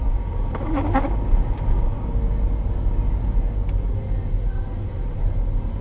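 A car driving slowly, heard from inside its cabin: a steady low rumble of engine and road noise. A brief buzzing sound comes about a second in.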